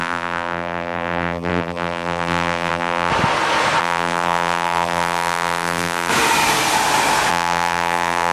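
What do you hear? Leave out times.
Jet engines of an Air France Airbus A320 running as the airliner moves along a wet runway: a steady rushing noise with a whine.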